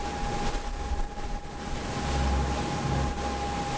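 Wind buffeting the microphone on a boat at open sea, in uneven low rumbling gusts over the wash of the waves, with a thin steady whine running under it.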